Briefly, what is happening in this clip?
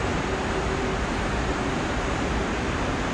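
Steady, even background noise of an underground subway platform with the track empty.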